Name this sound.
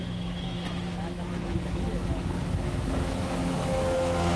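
speedboat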